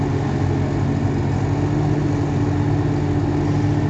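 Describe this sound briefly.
Ponsse Wisent forwarder's diesel engine running steadily as its hydraulic crane grabs and lifts pine logs.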